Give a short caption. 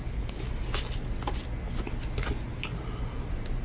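2019 Donruss Elite football cards being slid and flicked through by hand.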